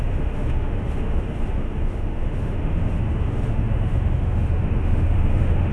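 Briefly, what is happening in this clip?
Steady drone of a MAN semi-truck's engine and road noise, heard inside the cab while cruising at motorway speed.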